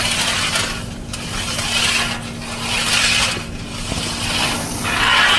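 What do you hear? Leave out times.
Paintbrush handle drawn through carrageenan marbling size, scraping faintly along the bottom of a metal baking sheet.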